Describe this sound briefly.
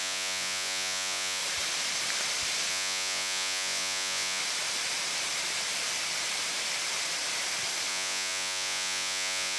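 Waterfall spilling down a rock face in a steady, even rush of water that grows slowly louder as it is approached. It is running at a low, late-summer flow.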